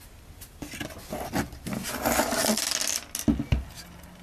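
Hard objects being handled, with clattering and scraping for a couple of seconds, then two sharp knocks as something is set down.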